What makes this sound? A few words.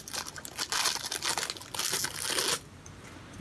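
cracker packet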